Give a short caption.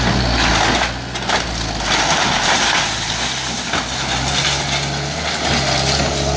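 Skid steer engine running and revving up and down under load, with wood crunching, cracking and splintering as the machine breaks up a house's framing.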